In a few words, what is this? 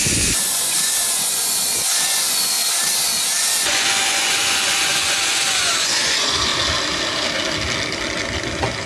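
grinder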